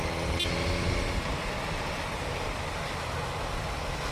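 Motorcycle engine running with a steady low hum. About a second in, its even tone gives way to a rougher, steady low rumble.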